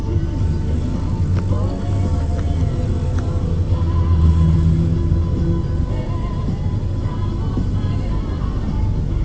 taxi driver commenting his sunday work and the atmosphere of soccer fans in his city. recorded june 15, 2008. - project: "hasenbrot - a private sound diary"
Saint Gallen, Switzerland